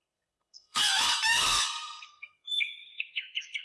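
A green junglefowl rooster gives one short, loud, harsh crow in three quick pieces, about a second in. It is followed by a rapid run of short high chirping notes.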